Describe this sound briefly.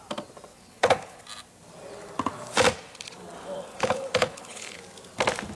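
Axe blows chopping into the trunk of a large standing hinoki (Japanese cypress): about nine sharp strikes at an uneven pace, coming roughly in pairs.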